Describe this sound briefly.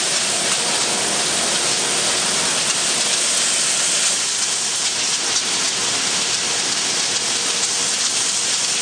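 Glass-bottle forming machinery and conveyor running.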